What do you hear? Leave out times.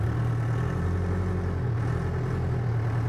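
Backhoe engine running steadily at idle, a constant low hum with no change in speed.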